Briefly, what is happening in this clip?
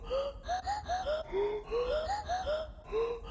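A looped soundtrack sample.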